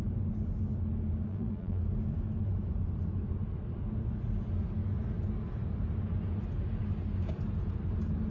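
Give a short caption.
Steady low rumble of a car driving on a motorway, heard from inside the cabin: tyre and engine noise.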